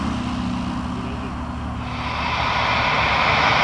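Robin DR401/155CDI's four-cylinder turbodiesel engine and propeller running at taxi power: a low steady drone with hum tones that fades over the first half. About halfway in, a hiss with a steady high whine rises and takes over.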